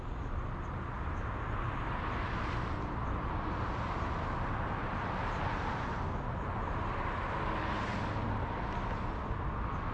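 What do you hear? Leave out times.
Car driving on city streets: a steady rumble of road and engine noise.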